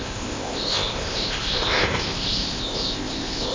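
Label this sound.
bird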